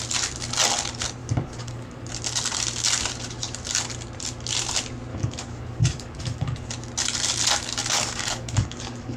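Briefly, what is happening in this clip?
Foil-wrapped Bowman Chrome baseball card packs being handled and torn open.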